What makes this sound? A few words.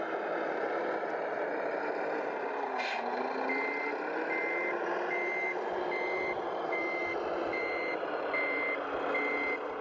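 RC crane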